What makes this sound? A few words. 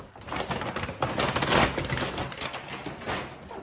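packaging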